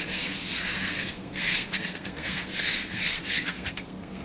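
A hand rubbing flour across a pastry cloth, a dry brushing swish in repeated strokes that grows fainter near the end.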